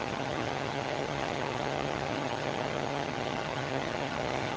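Steady hiss of a gas stove burner flame heating a coconut shell of Maggi noodles at the boil, over a low steady hum.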